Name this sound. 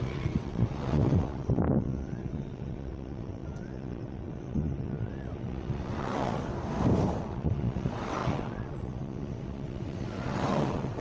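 car wind noise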